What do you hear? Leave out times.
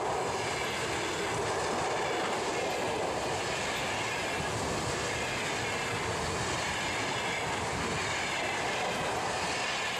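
ЭП1М electric locomotive with a passenger train approaching and growing louder.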